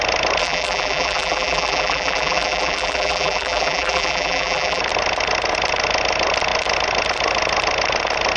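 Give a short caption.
A steady mechanical whir with many small clicks and crackles scattered through it, unchanging throughout.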